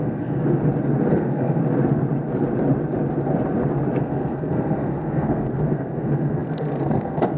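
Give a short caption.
Steady wind and road noise from riding a road bicycle uphill in a pack.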